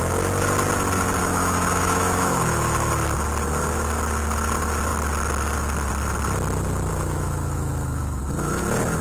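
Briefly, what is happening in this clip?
Can-Am Renegade ATV engine running hard at speed over sand dunes.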